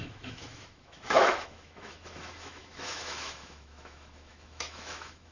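Paper napkin rubbing and rustling against a mouth as it is wiped, about three seconds in, after a sharp, short rush of noise about one and a half seconds in.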